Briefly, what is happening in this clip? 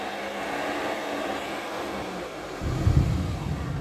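Light dump truck's engine revved to drive the hydraulic hoist as the bed tips up, a loud steady whirr.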